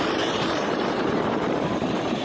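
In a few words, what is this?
wind noise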